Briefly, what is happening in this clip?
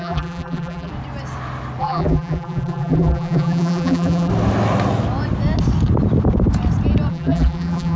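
A motorcycle engine droning low and growing steadily louder as it approaches, with the short taps of a hockey stick working a ball on asphalt over it.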